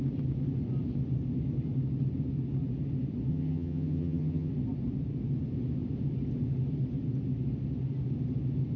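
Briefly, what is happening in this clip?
Steady low drone of a jet airliner's engines and rushing air, heard inside the passenger cabin in flight.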